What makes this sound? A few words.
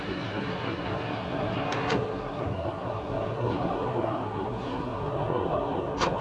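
arc furnace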